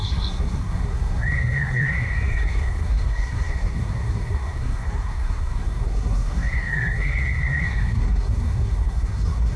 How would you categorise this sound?
Soundscapes > Nature